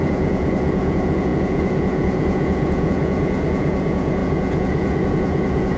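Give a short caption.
Diesel locomotive engine running steadily under a high whine.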